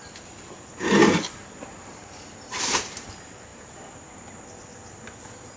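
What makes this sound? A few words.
insects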